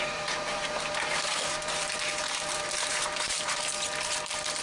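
Crinkly, scratchy rustling of a foil trading-card pack being torn open and the cards handled, with a light knock about three and a half seconds in.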